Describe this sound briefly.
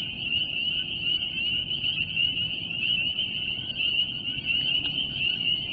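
Dense chorus of insects: a steady, high-pitched buzzing that never lets up, over a low background rumble.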